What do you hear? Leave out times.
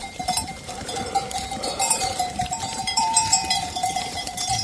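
Bells on a grazing flock of goats and sheep, ringing and clanking without pause, with a steady ringing note over many small clinks.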